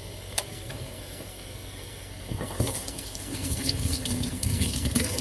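Water running, as from a tap into a sink, coming in about two and a half seconds in and getting louder.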